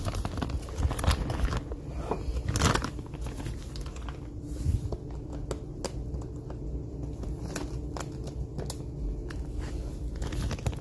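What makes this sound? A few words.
rustling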